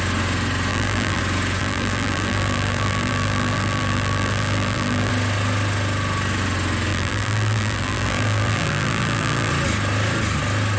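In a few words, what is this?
ATV engine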